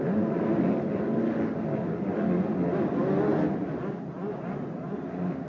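Several motocross bikes' engines revving as they race round a supercross track, their pitch rising and falling as the riders open and close the throttle.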